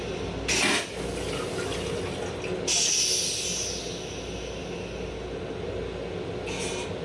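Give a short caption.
The steady rumble and hum of an M7 commuter railcar running, heard from inside its restroom. It is broken by several short, loud bursts, among them the stainless-steel toilet flushing.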